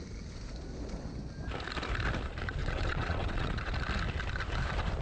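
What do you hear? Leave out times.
Wind buffeting the camera microphone, a loud low rumble.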